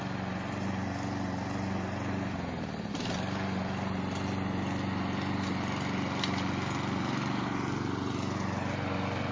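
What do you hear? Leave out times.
Lawn mower engine running steadily while mowing grass.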